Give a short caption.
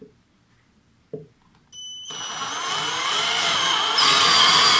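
Cordless drill boring dowel holes into a wooden board through a depth-stop collar.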